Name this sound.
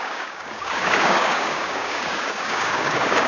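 ocean waves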